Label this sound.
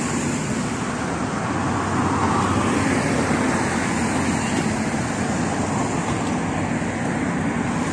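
traffic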